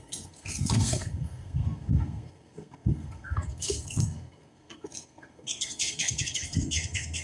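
Handling noise from studio headphones and packaging: scattered knocks and rustles, then a plastic bag crinkling in quick crackles for the last two seconds or so.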